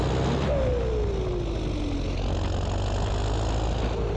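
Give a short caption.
John Deere 6230 tractor's turbocharged four-cylinder diesel running steadily under load, with the turbo's high whistle over the engine drone, while a front disc mower cuts grass.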